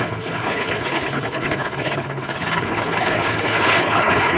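Ground firework hissing and crackling steadily as it sprays a fountain of sparks, swelling briefly a couple of times.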